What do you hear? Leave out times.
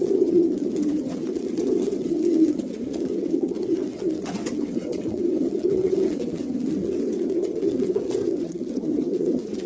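Many domestic pigeons cooing at once inside a wooden loft, a dense steady chorus of overlapping low coos. This is the cooing of pigeons at pairing time.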